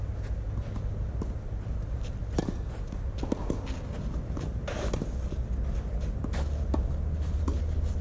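Tennis rally: sharp pops of racket strings striking the ball, the loudest about two and a half seconds in, with lighter knocks between them over a steady low rumble.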